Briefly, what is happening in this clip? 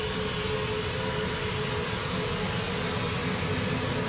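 Wet-blasting (vapour-blasting) cabinet running, blasting a Rotax 122 engine case with a water slurry: a loud, steady hiss of air and water with a constant hum beneath it.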